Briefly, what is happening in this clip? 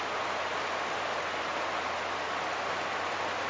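Steady rush of a shallow river running over rocky rapids.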